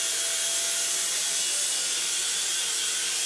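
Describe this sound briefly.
Small radio-controlled toy helicopter flying, its electric motors and stacked twin rotors making a steady high whirring hiss, with a faint hum underneath that shifts in pitch as it manoeuvres.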